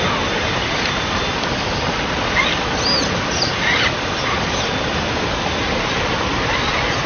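Rushing creek water tumbling over rocks, a steady hiss, with a few brief high chirps around the middle.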